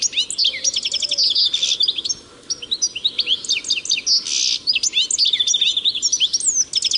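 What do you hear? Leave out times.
European goldfinch (Carduelis carduelis) singing.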